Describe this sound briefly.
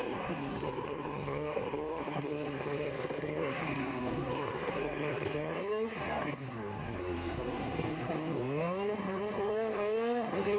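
Snowmobile engine running while under way, its pitch climbing and dropping again and again as the throttle is opened and eased.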